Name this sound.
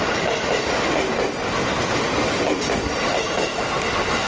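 electric train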